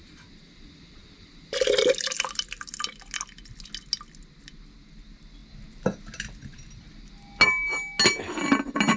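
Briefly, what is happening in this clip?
Metal cooking pots and utensils knocking and clinking.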